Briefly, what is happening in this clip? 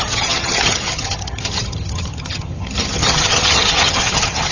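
Plastic courier mailer bag being crinkled and pulled open by hand: irregular crackling and rustling.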